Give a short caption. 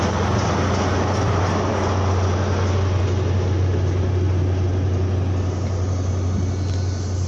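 Class 43 High Speed Train diesel power car running as the train moves past.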